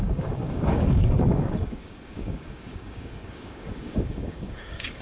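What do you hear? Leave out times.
Strong wind buffeting the microphone in loud, rough gusts, mixed with surf breaking on rocks.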